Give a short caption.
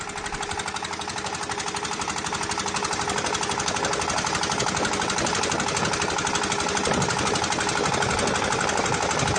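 A small wooden fishing boat's engine running steadily under way, with a fast, even knocking beat.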